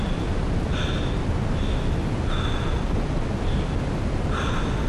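A cyclist's breathing, faint and fast at about one breath a second, over a steady low muffled rumble of the ride.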